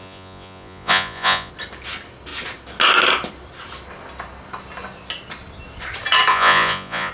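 Old iron blacksmith's leg vise being worked by hand: metal clanks and clinks from its sliding screw handle and jaws. A few sharp clanks, the loudest about three seconds in, and a rattle of clinks near the end.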